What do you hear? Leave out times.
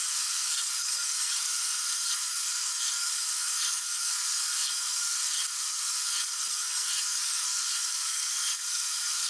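Milling machine running steadily as its cutter machines the cam lobes of a small model-engine camshaft: an even high hiss with a steady whine, unchanging throughout.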